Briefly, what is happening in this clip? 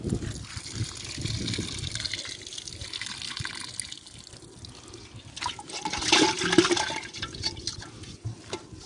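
Muddy water and live catfish sloshing in a plastic basin as hands work through it.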